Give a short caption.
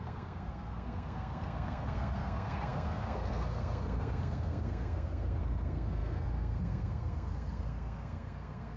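Street traffic noise.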